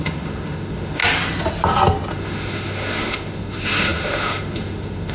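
A hand rubbing and brushing across a wooden chopping board, sweeping up chopped herb scraps, a soft rasping scrape. There is a sharp tap about a second in and a smaller one near two seconds.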